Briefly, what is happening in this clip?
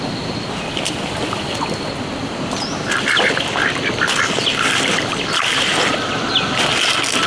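Water hyacinth being pulled up from a shallow pond by hand: wet leaves and stems rustling and tearing.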